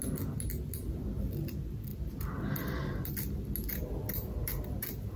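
Scissors trimming a lace-front wig's lace along the hairline: a string of faint, irregular snips, a few a second.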